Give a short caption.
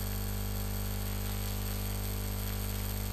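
Steady low electrical hum, mains hum with its overtones, under a constant layer of hiss; nothing else happens.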